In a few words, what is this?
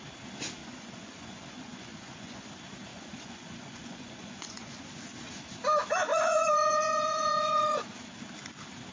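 rooster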